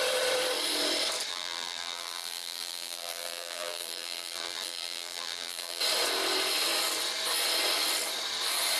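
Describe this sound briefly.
A turning gouge cutting a spinning carrot wood bowl on a lathe, a continuous rough scraping of shavings coming off the wood.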